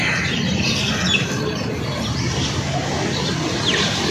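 Birds chirping in the background, a few short high falling chirps, over a steady low background hum.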